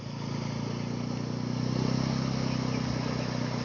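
Small boat's outboard motor running steadily at a constant low drone, swelling a little about halfway through.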